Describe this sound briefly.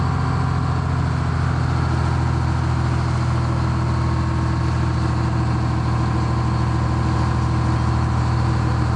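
Fishing boat's engine running steadily underway.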